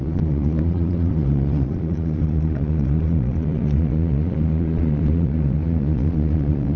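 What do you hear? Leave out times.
Airliner cabin noise from a seat by the wing of an Airbus A320-family jet descending to land. Engines and airflow make a steady, dense rumble with a faint steady hum. It cuts in suddenly a moment in.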